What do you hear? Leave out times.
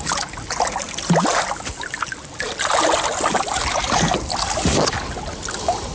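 Water splashing irregularly as a hooked lake trout thrashes at the surface beside the boat and is grabbed by hand and lifted out.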